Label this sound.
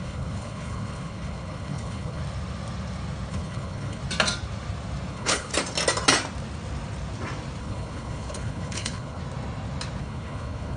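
frying pan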